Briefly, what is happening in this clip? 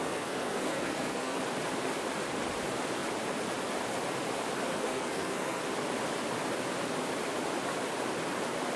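A small waterfall spilling over rock into a plunge pool, a steady rush of falling and splashing water.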